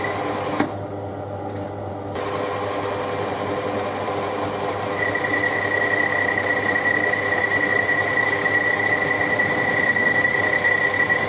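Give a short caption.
Myford ML7 lathe running steadily.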